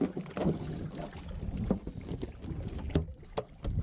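Water lapping against a small boat's hull on open sea, with wind on the microphone. A couple of sharp clicks come about three seconds in.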